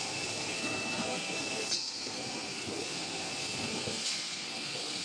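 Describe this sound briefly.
Bottle filling and capping line running.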